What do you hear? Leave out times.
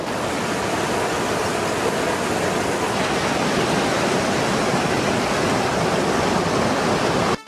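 Shallow stream water rushing over rocks.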